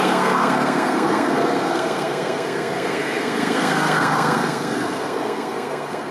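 Distant motor engine noise, a broad rumble that swells about half a second in and again around four seconds, then fades.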